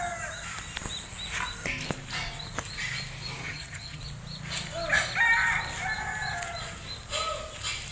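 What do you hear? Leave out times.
Poultry calling.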